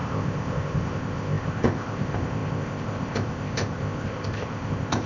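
A utensil clicking against a frying pan about seven times while tuna is stir-fried, over a steady low fan-like hum.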